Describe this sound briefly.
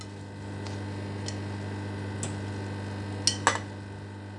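Ceramic plate clinking against a glass saucepan as cooked glass noodles are drained.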